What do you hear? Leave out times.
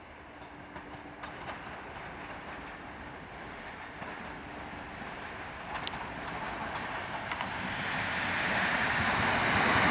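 Intercity passenger train hauled by an EP07 electric locomotive approaching and passing.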